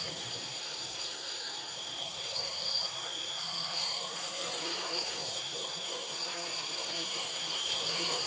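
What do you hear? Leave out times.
DJI Phantom quadcopter hovering, its four motors and propellers making a steady buzz with several whining tones.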